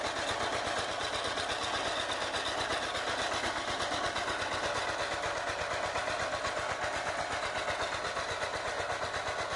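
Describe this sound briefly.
Walk-behind power tiller's engine running steadily under load as it pulls a ridging plough through the soil, with a fast, even firing beat.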